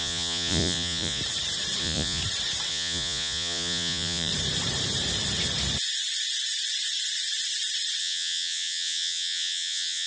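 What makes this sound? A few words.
puppies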